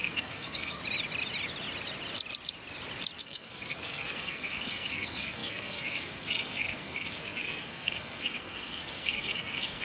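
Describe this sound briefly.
Birds calling over a steady, high insect drone.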